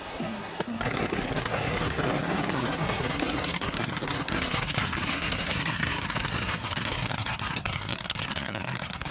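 A long string of firecrackers going off in a dense, continuous crackle of rapid small bangs, starting about half a second in, with crowd voices underneath.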